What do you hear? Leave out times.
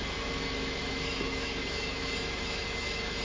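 Special-purpose machine tool with opposed spindle heads running its automatic machining cycle, a steady mechanical hum with a high whine.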